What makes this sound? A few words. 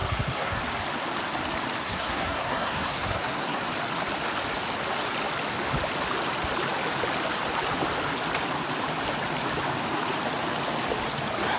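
stream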